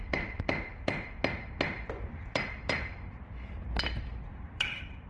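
Hammer tapping a concrete padstone down onto its mortar bed to set it level: a quick run of about nine sharp, ringing knocks, roughly three a second, then two more spaced about a second apart.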